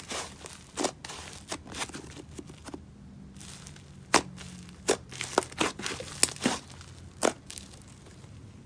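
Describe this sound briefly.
Fluffy, sizzly butter slime being pressed, poked and stretched by hand, giving irregular sharp pops and crackles.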